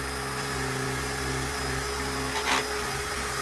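Supor handheld dust-mite vacuum running with a steady motor hum, and one short knock about two and a half seconds in.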